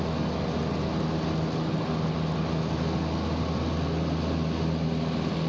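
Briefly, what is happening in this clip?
Piper PA-28's piston engine and propeller at full power, a loud, steady drone heard from inside the cabin during the takeoff and climb-out.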